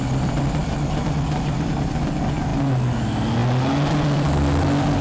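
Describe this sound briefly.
Big diesel engines of two loaded log trucks revving hard under load as they pull away side by side in a drag race.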